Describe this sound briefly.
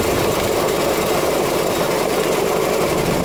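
Vibratory sieve running with a steady hum and vibration as it sifts breadcrumbs.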